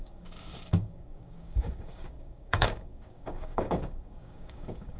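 Trading cards, packs and card boxes handled on a tabletop: a brief rustle near the start, then a few light knocks and taps, the sharpest about three seconds in.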